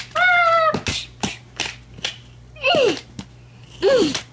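A young girl's high-pitched voice cries out three times: a held squeal in the first second, then two short wails that fall in pitch about three and four seconds in, play-acted cries for dolls that are fighting. Light clicks and knocks of plastic dolls being handled come between the cries.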